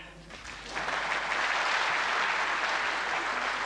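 Studio audience applauding, the clapping swelling in about a second in and then holding steady.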